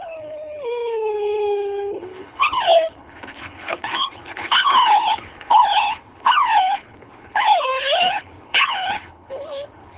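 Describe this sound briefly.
A dog whining: a long run of high whimpers that mostly fall in pitch.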